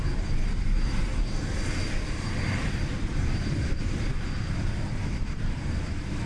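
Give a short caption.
Fairchild Dornier Alpha Jet's twin Larzac turbofan engines running at taxi power: a steady high whine over a constant rushing jet noise.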